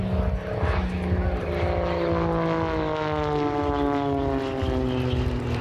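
Propeller engine of an aerobatic monoplane in flight, its note falling slowly and steadily in pitch over several seconds, with a rough low rumble underneath.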